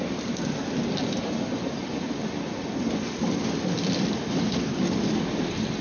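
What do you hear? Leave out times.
Rajdhani Express passenger coaches passing close at full speed: a steady rushing rumble of wheels on rail and displaced air, with a few faint clicks.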